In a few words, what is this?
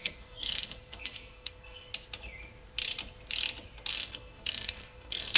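ratchet wrench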